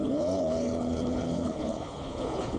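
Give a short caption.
2019 Beta Xtrainer two-stroke dirt bike engine under way on a trail, its pitch rising and falling over and over as the throttle is opened and rolled off.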